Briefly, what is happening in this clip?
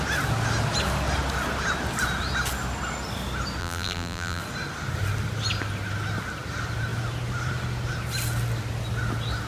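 Many birds calling continuously, with a low rumble on the microphone underneath.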